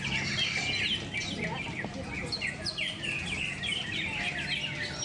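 Several caged cucak ijo (green leafbirds) singing at once in competition: a dense, unbroken chatter of short whistled notes, many of them falling in pitch, overlapping one another.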